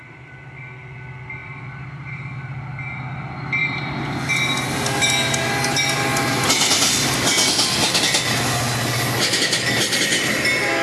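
Metra F40PH diesel locomotive and its bi-level commuter cars passing over a grade crossing. The engine's low drone grows louder as it nears, then wheels clatter and rumble as the train rolls by. A chord of steady horn tones starts near the end.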